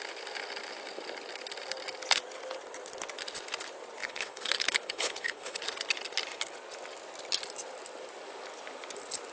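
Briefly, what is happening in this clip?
The plastic headlight cowl and wiring of a Yamaha XT600 being handled and worked loose by hand: quiet rubbing and scraping of plastic, with scattered light clicks and knocks.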